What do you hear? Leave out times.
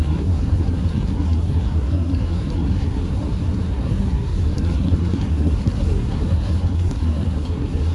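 Steady low rumble of a car driving on a wet road, heard from inside the cabin: road and engine noise with no distinct strokes.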